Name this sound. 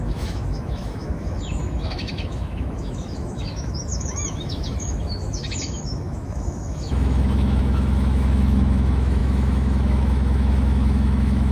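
boat engine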